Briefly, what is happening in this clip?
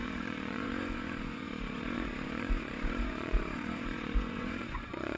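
Honda XR 250 Tornado's single-cylinder four-stroke engine running under throttle on a steep, rutted dirt climb.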